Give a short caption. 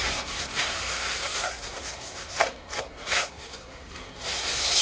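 A cloth rubbing and wiping over the face of a new cast-iron brake disc, cleaning it with brake cleaner: uneven scrubbing strokes with a few light knocks.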